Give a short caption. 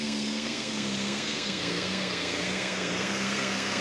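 Turbocharged diesel pulling tractor at full throttle under load during a hook.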